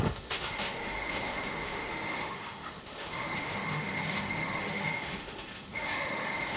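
Kittens playing on a leather sofa: a sharp clatter of knocks about half a second in, then scattered soft rustles and taps of paws on plastic bags. Under it runs a steady hum with a high whine that cuts in and out every few seconds.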